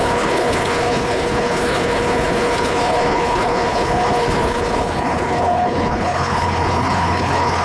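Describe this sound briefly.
Ebro 470 tractor's diesel engine running steadily under load while pulling a Monosem pneumatic precision planter sowing corn, with a steady high whine over the engine noise.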